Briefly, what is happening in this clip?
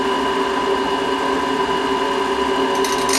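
Diamond-wheel grinder motor running steadily.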